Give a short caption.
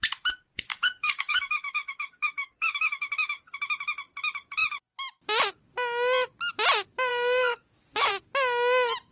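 Squeaky dog toy squeezed over and over.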